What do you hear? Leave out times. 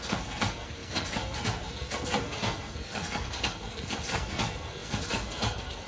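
Workshop machinery running.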